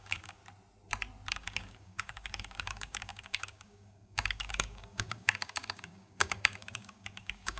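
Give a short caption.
Continuous fast typing on an Angry Miao Cyberboard mechanical keyboard with Cherry MX Red linear switches and GMK Red Samurai keycaps: a dense run of quick keystroke clacks, broken by a few short pauses.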